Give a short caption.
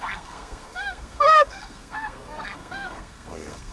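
Snow geese calling overhead: many short, high honks overlapping, with a few single calls much louder than the rest.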